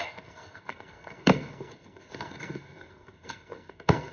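A cardboard shipping box being handled and opened on a hard tabletop: soft rustling with three sharp knocks, the loudest about one and a half seconds in.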